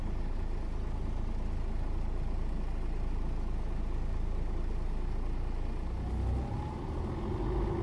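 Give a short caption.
Mercedes-Benz O405N2 city bus engine and drivetrain running.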